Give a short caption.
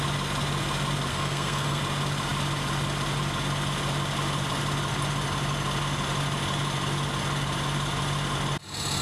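Fire engine's diesel engine idling steadily.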